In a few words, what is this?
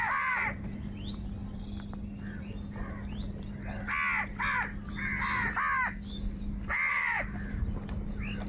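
crow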